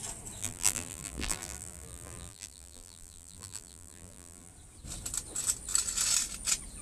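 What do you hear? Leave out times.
A metal rod scraping and rattling against a steel pot of molten metal set in a charcoal forge, in irregular bursts of clicks and scrapes.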